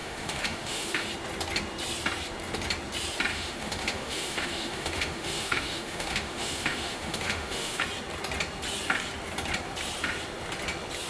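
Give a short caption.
NF-80 plastic tube filling and sealing machine running: its indexing turntable and stations click and clack in a steady, even rhythm.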